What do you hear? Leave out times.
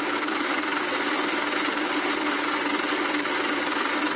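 Small motor of a vintage 1990 Barbie toy washing machine running steadily, turning the drum with the clothes in it: a constant mechanical hum with a strong low tone.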